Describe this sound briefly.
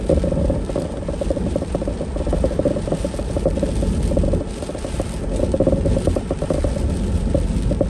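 Mercedes Sprinter camper van driving on a wet road, heard from inside the cab: a steady low rumble of engine and tyres.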